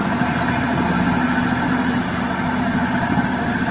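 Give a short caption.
A small workboat's engine running steadily as it pushes out against the incoming tidal current. It grows slowly quieter as the boat moves off up the channel.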